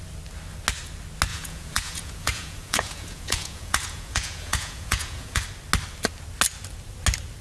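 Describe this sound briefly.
Hatchet chopping thin kindling sticks from a split log.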